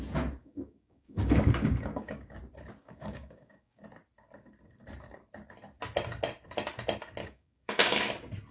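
Metal lock picks and a tension wrench being handled and inserted into a Miwa lock cylinder held in a vise: scattered bursts of clicking, scraping and clinking metal, the loudest near the end.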